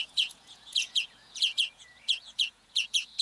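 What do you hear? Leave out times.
Small songbirds chirping and twittering rapidly and continuously.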